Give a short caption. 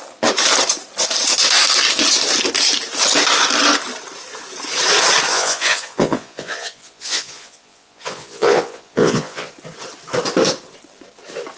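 Hands rummaging through polystyrene packing peanuts in a cardboard box.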